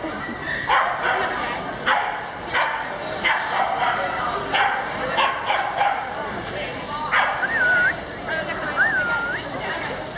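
A dog barking in a string of short sharp barks, one or two a second, over the chatter of people. Near the end come a few short, high squeals that rise and fall.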